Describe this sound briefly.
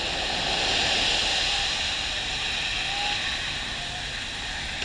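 Gentle surf washing up on a sandy beach: a soft, steady hiss of breaking waves that swells and eases several times.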